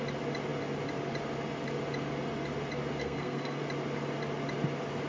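Steady low hum and hiss of car-audio bench test gear running a constant sine-wave load test into a dummy load, with faint light ticks about three times a second.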